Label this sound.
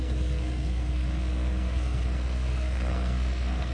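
airplane engine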